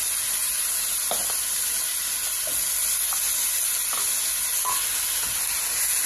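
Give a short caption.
Marinated chicken pieces sizzling as they hit hot oil with onions and curry powder in a nonstick pot, the sizzle building a little as more goes in. A few light knocks of a wooden spoon stirring them.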